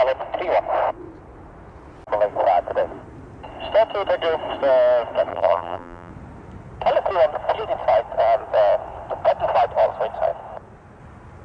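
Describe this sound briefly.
Air traffic control radio chatter from an airband scanner: a series of short, narrow-band voice transmissions that cut in and out abruptly, with low hiss between them.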